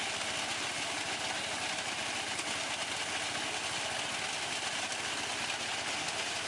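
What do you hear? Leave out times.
Tractor engine running steadily.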